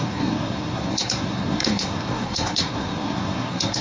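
Computer mouse buttons clicking faintly: five pairs of quick, sharp clicks, spaced about a second apart.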